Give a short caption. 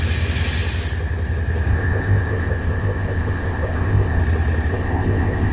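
Diesel-electric locomotive passing slowly at close range.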